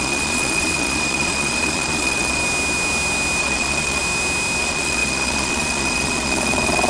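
AH-64A Apache helicopter cockpit noise: a steady high-pitched whine over a low, even rumble. About six and a half seconds in, a louder, rapidly pulsing sound builds up.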